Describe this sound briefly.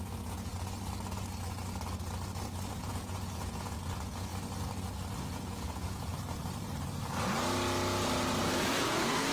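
Two drag cars sitting at the starting line with a steady low engine drone.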